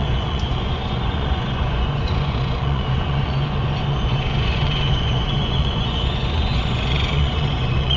United States Minor Outlying Islands - Laysan albatross soundscape ...
Sand Island ... Midway Atoll ... soundscape ... laysan albatross ... white terns ... black noddy ... bonin petrels ... Sony ECM 959 one point stereo mic to Sony Minidisk ... background noise ...